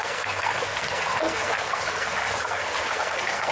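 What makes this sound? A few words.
fountain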